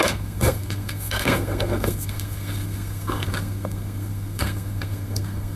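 Handling noise of multimeter test probes and their leads: a few sharp clicks and taps in the first second and a half as the probes are picked up and touched to a resistor's leads, then fainter scattered ticks over a steady low hum.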